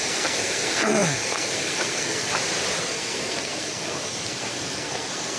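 A stream rushing steadily. About a second in, a person's voice gives one short call that falls in pitch.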